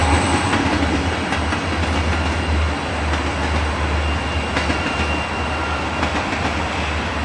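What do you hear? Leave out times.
A train passing.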